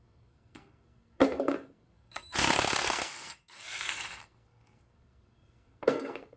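Cordless impact wrench hammering a bearing-cap bolt loose on a Ford 9-inch differential third member: about a second of hammering, then a softer run as the bolt spins out. A sharp clank comes about a second in and another near the end.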